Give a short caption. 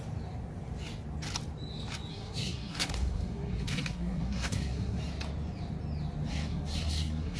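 Sulcata tortoise biting and chewing broccoli.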